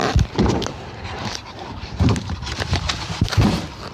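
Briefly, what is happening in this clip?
Handling noise of a hand-held camera being moved about: irregular rustles, scrapes and bumps.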